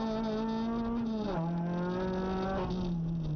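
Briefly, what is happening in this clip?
Citroën DS3 R1 rally car's four-cylinder engine at full throttle, heard from inside the cabin, pulling hard through the gears on a rally stage.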